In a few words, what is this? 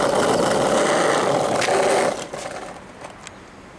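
motor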